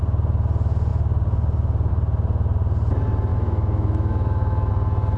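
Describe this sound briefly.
Motorcycle engine running at low speed in slow traffic, a steady low rumble throughout.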